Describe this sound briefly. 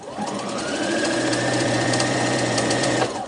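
Electric sewing machine stitching a seam.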